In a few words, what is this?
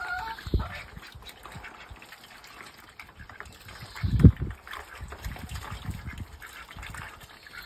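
duck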